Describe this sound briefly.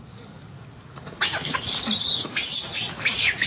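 Young long-tailed macaque screaming.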